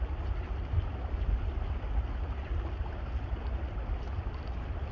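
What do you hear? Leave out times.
Steady rush of flowing stream water, with a low rumble underneath.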